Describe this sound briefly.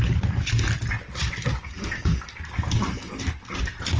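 Puppies eating dry kibble together: many quick crunches and clicks, over the scuffle and thud of paws on a wooden floor.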